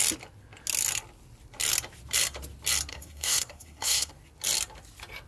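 Ratchet spanner clicking in short repeated strokes, about two a second, as it winds in the screw of a valve spring compressor on a Ford CVH cylinder head, compressing the valve spring.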